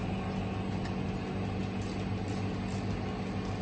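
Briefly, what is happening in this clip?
Hand ratchet and Allen-bit driver clicking as the bolts on a planetary mixer's motor mounting plate are loosened.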